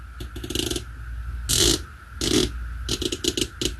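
Elevation turret of a Primary Arms PLxC 1-8 rifle scope turned by hand, its detents giving quick runs of crisp clicks, with two short brushing noises in between.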